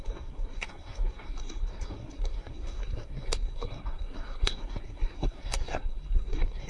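Close-up eating sounds: roast chicken torn apart by hand and chewed, with scattered wet clicks and smacks from the mouth and the meat.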